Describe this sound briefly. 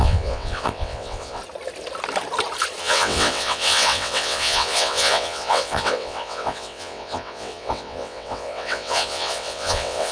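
Water sloshing and trickling as a plastic gold pan is swirled and tipped in a tub of water, washing sand and gravel off the pan. It goes in spells with brief lulls between them.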